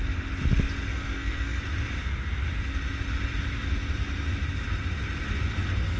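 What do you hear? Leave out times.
Motorcycle engine running at a steady cruise under heavy wind rumble on the microphone while riding.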